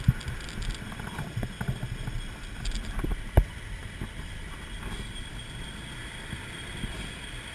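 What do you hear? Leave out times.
City street traffic with pedestrians' voices in the background, heard from a bicycle-mounted camera.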